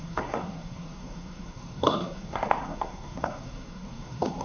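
Whole shallots dropped one by one into a wok, each landing with a short knock against the metal, about six knocks at uneven intervals over a faint steady hum.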